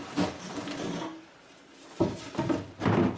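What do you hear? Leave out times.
Plywood panel rubbing and knocking against a wooden frame as it is fitted into place.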